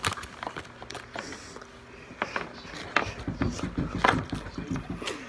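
A child chewing a piece of candy close to the microphone, with many short wet clicks and smacks of the mouth, busiest from about halfway through.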